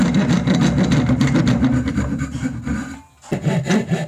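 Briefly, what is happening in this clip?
Hand saw cutting through a wooden block in steady, rhythmic back-and-forth strokes.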